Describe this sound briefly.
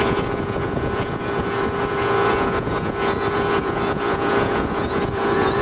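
Motorboat engine running steadily under way, a constant droning hum over the rush of wind and water.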